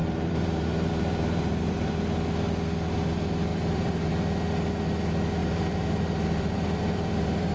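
Cessna's single piston engine and propeller droning steadily in level flight, heard from inside the cabin.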